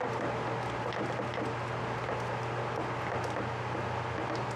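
Hand grease gun squeezed onto the steering swivel's grease fitting of a Honda 2.3 hp outboard: faint, irregular clicks and ticks from the gun and coupler, over a steady low hum.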